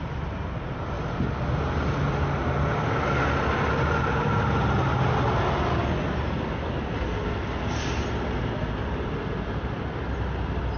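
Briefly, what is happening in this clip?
Fire department tower ladder truck's diesel engine running as the truck drives slowly past and pulls up, a steady low engine hum over street traffic.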